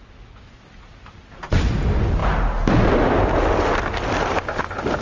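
A large explosion goes off about one and a half seconds in: a sudden blast, then a long, loud roar with crackling as debris flies.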